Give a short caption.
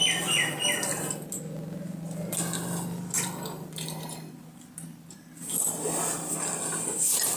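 Wet mouth and throat noises of someone working up saliva to spit into a glass, with metal and glass bangles jingling in short bursts.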